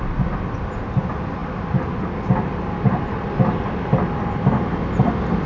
Recording of a Saturday afternoon with a distant construction site banging.
Recorded with UNI mics of a Tascam DR100 mk3.
województwo małopolskie, Polska